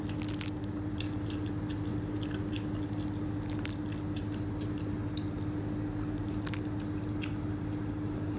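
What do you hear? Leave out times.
Close-miked chewing and mouth sounds of macaroni and cheese being eaten, with scattered short clicks of a metal fork against the bowl, over a steady low hum.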